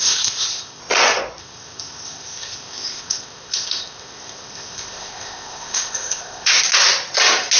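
Footsteps scuffing and crunching on a rubble-strewn floor: one step about half a second in, two sharp clicks near the middle, then a run of three or four quick crunches near the end.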